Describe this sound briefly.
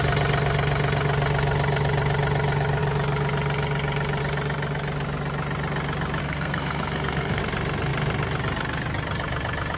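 John Deere 3036E compact tractor's three-cylinder diesel engine idling steadily, heard close to the engine bay.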